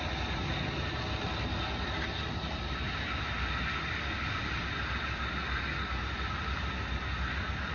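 Concrete boom pump truck running steadily: an even engine rumble with a steady hiss over it.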